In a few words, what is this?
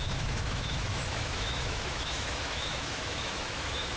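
rain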